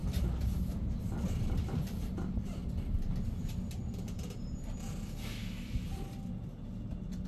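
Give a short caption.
Cabin noise of a Hyundai New Super Aerocity city bus driving in traffic: the low rumble of its CNG engine, with road noise and short knocks and rattles.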